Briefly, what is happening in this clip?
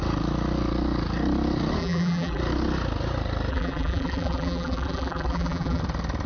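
Suzuki motocross bike engine running hard while riding, its pitch rising and falling over and over as the throttle is opened and shut, over a heavy low rumble.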